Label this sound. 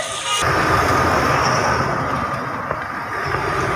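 siren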